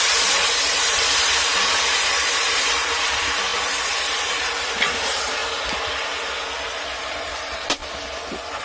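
Outdoor wood cooking fire hissing, the hiss slowly fading, with three sharp pops from the burning firewood, the loudest about seven and a half seconds in.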